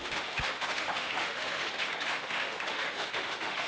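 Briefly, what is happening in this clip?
Applause from a room full of people: many hands clapping together.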